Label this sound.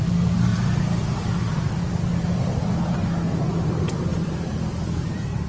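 ambient rumble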